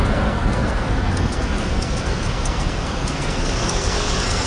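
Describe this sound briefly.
Steady rush of road traffic and wind noise heard from a moving bicycle, with no single sound standing out.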